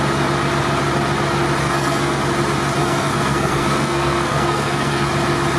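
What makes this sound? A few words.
engine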